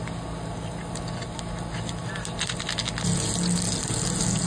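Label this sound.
frying food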